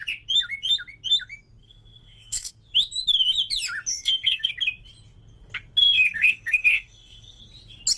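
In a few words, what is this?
magpie-robin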